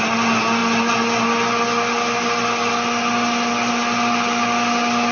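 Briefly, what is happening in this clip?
A few light handling clicks.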